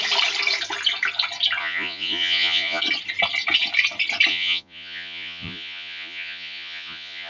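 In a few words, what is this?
frying chicken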